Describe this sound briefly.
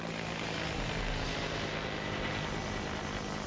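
Helicopter rotor sound.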